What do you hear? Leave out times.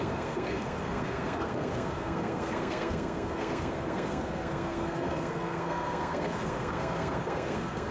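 Interior running noise of a JNR 213 series electric train's motor car: a steady roll of steel wheels on rail, with a faint traction-motor whine that rises slowly in pitch as the train gathers speed.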